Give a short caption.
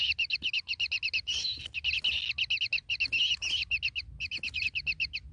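Kingfisher nestlings in a burrow nest calling nonstop, a fast train of high chirps typical of chicks begging for food.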